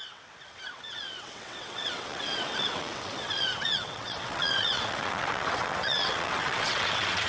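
Many short, repeated bird calls, each a quick bending chirp, over a hiss of noise that grows steadily louder, all fading in from silence.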